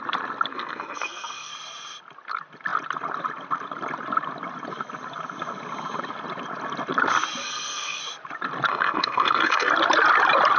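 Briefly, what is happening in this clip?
A scuba diver breathing through a regulator underwater.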